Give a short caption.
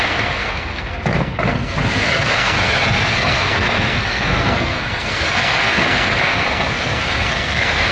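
Skyscraper fireworks display going off in a dense, continuous crackle.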